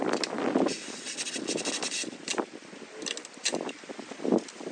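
Scattered clicks and knocks with stretches of scraping, from hands-on work at a wooden target frame's crossbeam.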